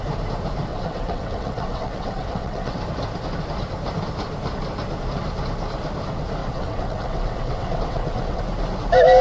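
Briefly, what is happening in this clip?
South African steam train running, a steady noise without a clear beat.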